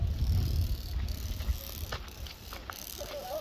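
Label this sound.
wind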